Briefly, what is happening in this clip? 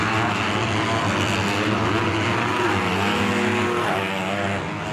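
Several motocross bike engines revving on the track, their pitch climbing and dropping again and again with throttle and gear changes.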